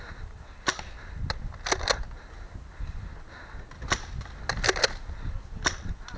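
Spring-powered Nerf blasters firing foam darts: about ten sharp snaps, spaced irregularly, some in quick pairs.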